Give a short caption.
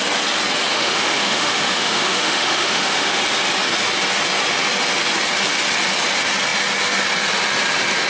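Dry peanut red-skin peeling machine running: a steady whirring hiss from its motor, induced-draft fan and skin-rubbing rollers, with a few held tones and no change in level.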